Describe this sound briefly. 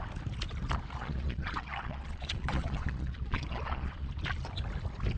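Water splashing and lapping around a sea kayak as it is paddled.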